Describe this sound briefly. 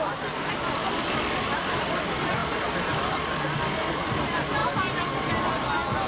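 Modern farm tractor's diesel engine running close by, under the chatter of a dense crowd.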